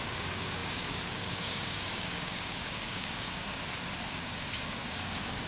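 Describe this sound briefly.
Street traffic on a wet road in the rain.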